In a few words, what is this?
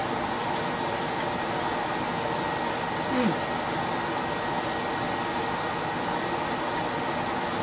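eating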